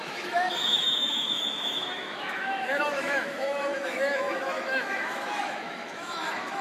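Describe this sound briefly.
Spectators and coaches talking over one another in a gym.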